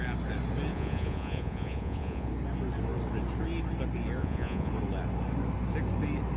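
Steady low drone of a P-38 Lightning's twin Allison V-12 engines as the plane flies past overhead, with indistinct voices over it.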